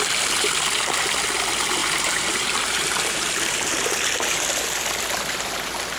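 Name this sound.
trickling water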